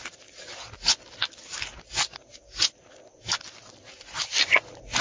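Glossy slime being squeezed, folded and pressed by hand, giving a dozen or so sharp clicks and pops, unevenly spaced, loudest near the end.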